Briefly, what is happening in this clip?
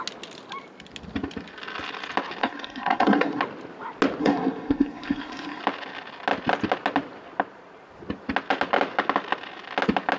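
Aerial fireworks display: a rapid series of sharp bangs and crackles from bursting shells, with stretches of a steady pitched hiss among them.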